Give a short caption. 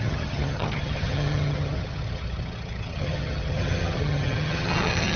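Off-road 4x4's engine revving in short bursts, its pitch climbing and dropping again and again, with a few sharp knocks along the way.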